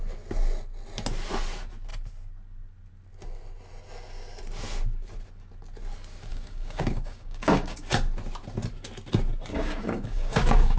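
A hobby knife slicing through packing tape along the seams of a cardboard box, with the cardboard scraping and rubbing under the hands. Sharper knocks and cracks come in the last few seconds as the box is handled and a cut flap is pulled.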